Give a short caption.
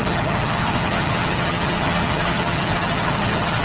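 A 100 kVA diesel generator set running steadily just after start-up, a loud, even engine hum, while an electrical load is switched onto it.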